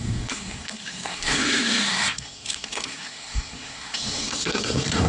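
A few sharp clicks and knocks, spread out, with a soft rustle about one and a half seconds in: fishing rods and a baitcasting reel being handled on a bass boat's deck.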